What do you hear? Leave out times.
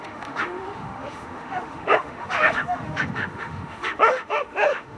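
Shetland sheepdog barking repeatedly in short yips, in quick runs of several barks separated by brief pauses.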